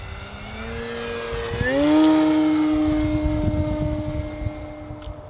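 Electric motor and propeller of an E-flite Carbon Z Cessna 150 radio-controlled model plane, a whine that rises sharply in pitch about two seconds in, as the throttle is opened for the climb, then holds steady.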